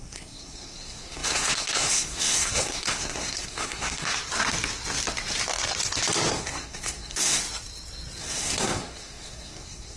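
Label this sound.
handling noise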